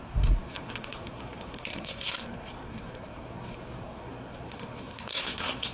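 A foil trading-card booster pack being handled and torn open, with bursts of crinkling and tearing, the busiest near the end. A soft thump about half a second in.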